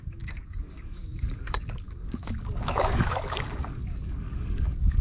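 Wind buffeting the microphone with a steady low rumble, and water moving around a kayak. A few light clicks come near the middle, and a short rush of noise follows about two and a half seconds in.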